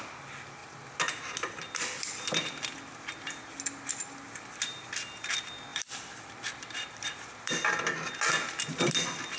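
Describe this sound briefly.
Brake caliper and pads clinking and rattling as the rear caliper is worked back into place over new brake pads. There are irregular sharp metal clicks in several bunches, with short gaps between.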